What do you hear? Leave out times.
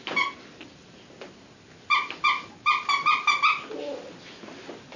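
A squeaker in a soft toy squeezed again and again.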